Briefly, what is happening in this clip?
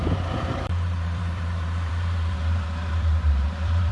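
Komatsu D31 crawler bulldozer's diesel engine running under load as it pushes wet dirt, its level swelling and easing.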